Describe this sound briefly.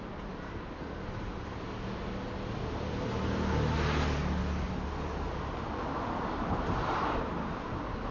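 City road traffic: a steady hum of vehicles.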